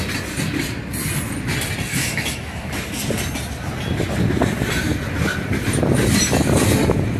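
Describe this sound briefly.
Freight train cars rolling past, a steady rumble with the wheels clicking over rail joints.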